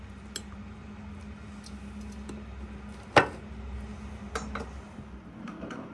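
Light clinks of cutlery on a china plate, with one sharp click about three and a half seconds in as a slice of cake is set down on the plate, over a low steady hum that fades out near the end.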